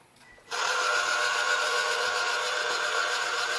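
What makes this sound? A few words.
citrus juicer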